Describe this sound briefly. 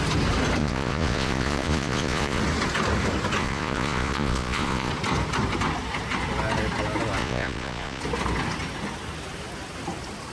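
A loaded Tata truck's diesel engine running as the truck drives through a shallow stream ford, with water splashing and stones crunching under the tyres.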